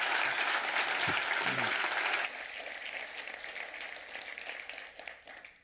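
Audience applauding, loud for the first two and a half seconds, then dropping off and fading out.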